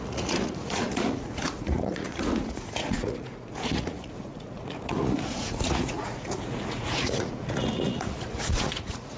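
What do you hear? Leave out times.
Cardboard carton being opened by hand: its flaps pulled up and handled, giving irregular crackles, scrapes and knocks.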